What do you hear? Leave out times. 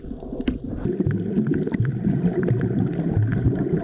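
Underwater sound through a submerged camera: a loud, muffled, gurgling rumble of moving water and bubbles, with scattered small clicks.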